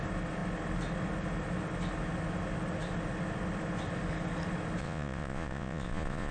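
Steady low machine hum, with faint light ticks about once a second.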